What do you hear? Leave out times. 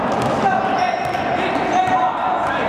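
Basketball being dribbled on a hardwood gym floor, repeated bounces ringing in a large, echoing gym, over steady voices from players and spectators.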